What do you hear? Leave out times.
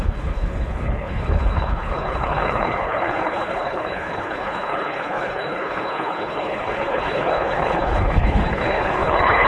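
Boeing 767 jet engines running as the airliner taxis on the runway toward departure.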